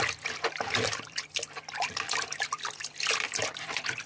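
A hand swishing and squeezing a cotton saree fall in water in a plastic bucket: irregular splashing and sloshing.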